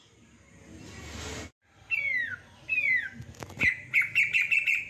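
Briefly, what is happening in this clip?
White-rumped shama singing a repeated phrase that mimics a hen's post-laying cackle.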